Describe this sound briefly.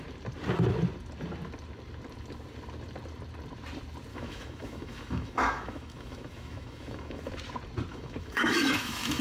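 Kitchen handling sounds at a stovetop pot.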